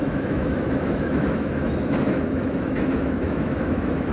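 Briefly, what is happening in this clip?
Moscow Metro train running through a tunnel, heard from inside the car: a steady loud rumble of wheels on rails.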